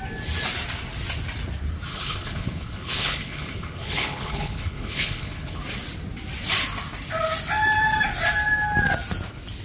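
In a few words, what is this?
broom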